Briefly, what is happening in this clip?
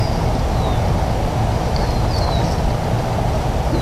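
Steady outdoor noise.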